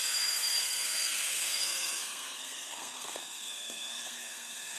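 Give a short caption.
Drivetrain of a radio-controlled Tatra 148 dump truck model running.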